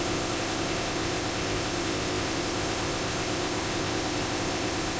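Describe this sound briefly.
Steady electrical hum and hiss that does not change, with no other sound: the noise of an empty audio track that carries no sound from the game.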